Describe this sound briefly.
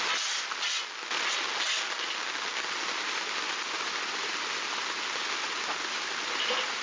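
Steady rain falling, an even hiss, with a few sharp clicks and knocks here and there.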